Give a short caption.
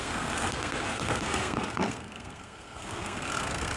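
Bicycle being ridden over a bumpy asphalt road, picked up by a phone held in the rider's hand: a steady rumble of tyres and rattling.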